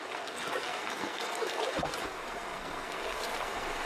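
River current running in a steady rush, with one brief low thump about two seconds in.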